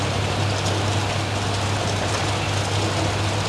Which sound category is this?
Soundscapes > Nature